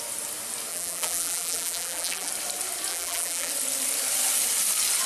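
Sliced onions frying in hot oil in a nonstick wok, sizzling steadily, with a few faint ticks as chopped tomatoes go in and are stirred with a wooden spatula. The sizzling gets louder near the end as the mixture is stirred.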